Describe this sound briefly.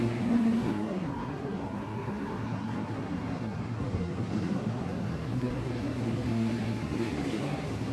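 City street ambience dominated by steady road traffic: vehicles running past with a continuous low engine hum.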